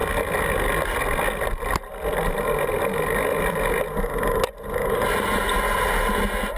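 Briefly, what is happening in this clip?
Giant Trance mountain bike rolling along pavement, heard from a camera clamped to its rear stay: a steady rush of wind and tyre noise with a few sharp knocks from the frame.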